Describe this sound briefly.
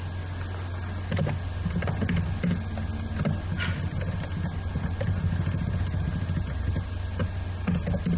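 Typing on a computer keyboard: irregular, quick keystrokes with short pauses between runs, over a low steady hum.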